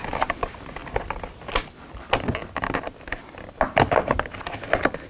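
Plastic refrigerator hinge cover being fitted and pressed down over the top door hinge: scattered light clicks and scrapes of plastic, the sharpest about one and a half seconds in.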